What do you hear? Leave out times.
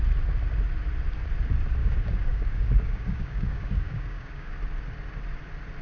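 Uneven low rumble from wind and handling on a handheld camera's microphone, over a steady outdoor hiss.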